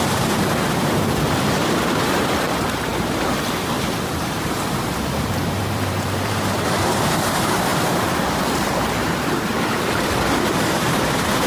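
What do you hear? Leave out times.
Ocean surf.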